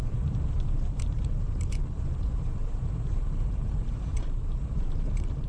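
Car driving on a rough, patchy road, heard from inside the cabin: a steady low rumble of engine and tyres, with a few sharp clicks.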